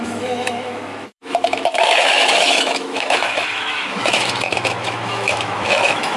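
Ice cubes clattering into a plastic cup: a dense run of clinks about one and a half seconds in, then a few scattered clinks as liquid is poured over the ice.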